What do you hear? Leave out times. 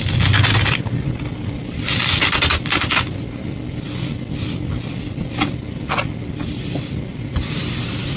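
Kinetic sand being cut and squished.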